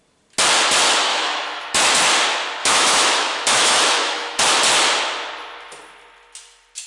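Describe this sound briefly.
Walther Q5 Match 9 mm pistol fired in an indoor range.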